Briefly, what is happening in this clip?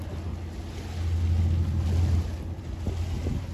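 Low, steady drone of passing ships' engines carried over the water, mixed with wind on the microphone.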